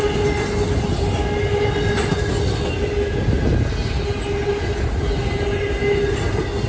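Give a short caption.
Double-stack intermodal freight train rolling past at high speed, a loud steady rumble of wheels on rail with a thin steady tone coming and going above it.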